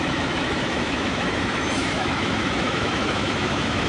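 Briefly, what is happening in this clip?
Fire department ladder truck's diesel engine running steadily.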